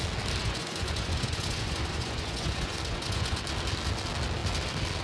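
Starship SN8's Raptor rocket engines burning during powered ascent: a steady deep rumble with a dense crackle running through it.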